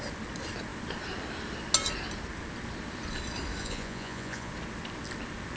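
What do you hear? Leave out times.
Close-up eating sounds: a mouthful of pozole being chewed from a metal spoon.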